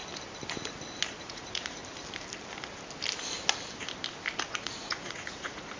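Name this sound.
puppies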